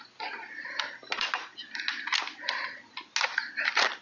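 Plastic trail camera case being handled and snapped shut: a scatter of sharp clicks and snaps with soft rubbing and rustling between them, the sharpest click about a third of the way in.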